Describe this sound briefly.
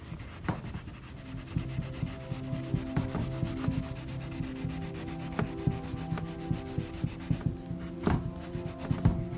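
Black drawing stick rubbing and scratching across a pad of drawing paper in short, quick shading strokes.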